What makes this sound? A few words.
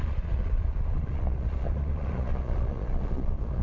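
SUV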